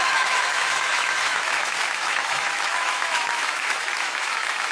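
Audience clapping after a performance, a dense, steady patter of many hands, with a few voices cheering over it during the first couple of seconds.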